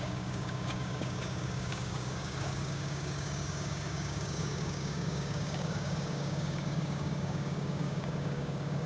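Diesel engine of heavy construction equipment idling steadily, with a few faint metallic clinks.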